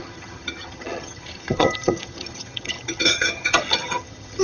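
Metal cutlery clinking and scraping on a china plate while eating, with one sharp clink about two seconds in and a quick run of clinks a second later.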